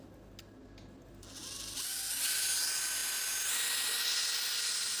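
Cordless drill boring a hole through an aluminium transom rod. It starts about one and a half seconds in, speeds up, and then runs steadily under load.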